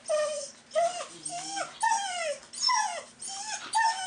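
Whippet–lurcher cross dog whining in about six short, high-pitched cries, most falling in pitch: she is crying to be taken for a walk.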